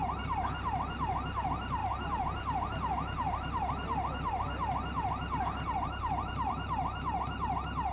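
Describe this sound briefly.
LAPD police siren in yelp mode.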